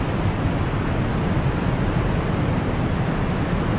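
Steady, loud rushing of a big waterfall, a continuous roar of falling water without a break.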